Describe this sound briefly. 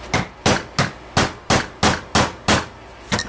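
A string of sharp metal taps, a small hammer knocking against the stuck, corroded float pin of an outboard carburetor.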